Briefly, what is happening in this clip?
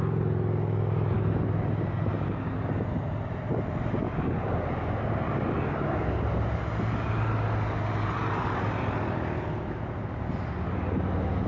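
A procession of motorcycles, a mix of cruisers and sport and touring bikes, riding past one after another in an unbroken line. Their engine notes swell and fade as each bike goes by.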